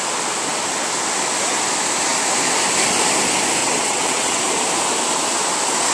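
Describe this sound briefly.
Ocean surf breaking and washing up the beach.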